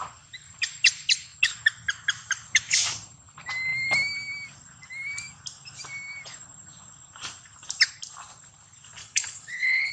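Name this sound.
baby monkey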